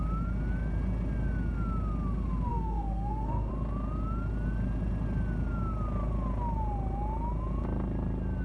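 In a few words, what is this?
siren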